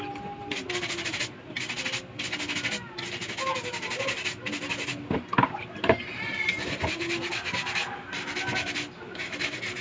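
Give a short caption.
Stiff plastic scrub brush scrubbing clam shells to clean off dirt, a fast rasping in rapid back-and-forth strokes. A few sharp knocks come in between.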